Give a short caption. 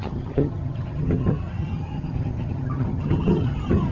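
Wind rumbling on the microphone aboard a sailboat under sail.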